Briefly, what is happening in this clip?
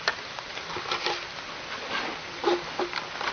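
Hands handling cord and small wooden logs.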